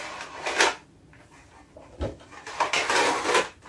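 Handling of a cardboard Funko Pop box and its clear plastic insert as the box is opened and the insert with the figure is slid out: scraping and rustling of cardboard and plastic, with a soft knock a little before the middle and a longer scrape near the end.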